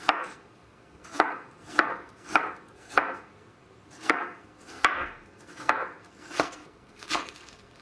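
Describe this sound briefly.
Chef's knife slicing onion and cabbage on a wooden cutting board. A few scattered knocks come first.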